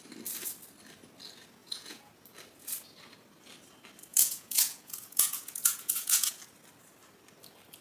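Crisp crunching and crackling of hollow fried panipuri (golgappa) shells in short bursts, with a dense run of crackles from about four to six seconds in.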